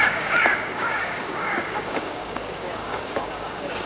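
Crows cawing: a run of several harsh caws in the first two seconds, then fainter, scattered calls.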